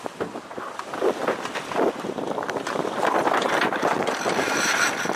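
Sailcloth flapping and rustling as a sailboat comes about and its sails luff, with wind buffeting the microphone.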